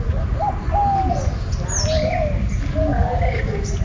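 Birds calling: a string of short, wavering calls, with a brief high whistle about two seconds in, over a low steady rumble.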